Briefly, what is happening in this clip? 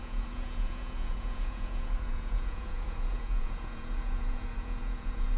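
ATV engine running steadily on a trail ride, under a heavy, uneven low rumble.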